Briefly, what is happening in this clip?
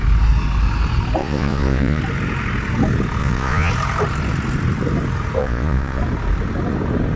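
Loaded dump truck's diesel engine running with a low rumble and scattered knocks.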